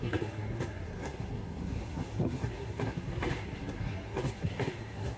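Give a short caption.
Ukrainian Railways passenger coaches rolling past as the train pulls out of the station, their wheels clattering over the rail joints in an irregular clickety-clack, with a steady tone running underneath.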